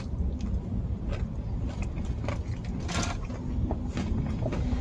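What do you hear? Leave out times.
A person biting into and chewing breaded fried food close to the microphone: faint crunches and wet mouth sounds, with scattered light clicks.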